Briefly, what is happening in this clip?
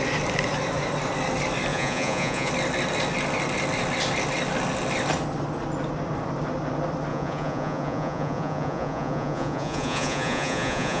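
Engine lathe turning down the outer diameter of steel bar stock: a steady running sound of the machine with the tool cutting.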